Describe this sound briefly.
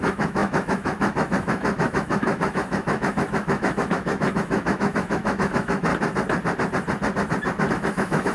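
Steam locomotive working under steam.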